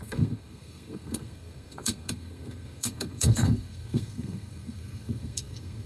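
A remote-canister backpacking gas stove being lit: a few sharp clicks, about a second apart, from two to three and a half seconds in. A short low burst follows as the burner catches, then a faint steady hiss.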